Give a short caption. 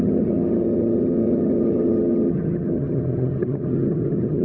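Yamaha MT-09 inline-three engine through a Yoshimura R55 slip-on exhaust, ridden under acceleration.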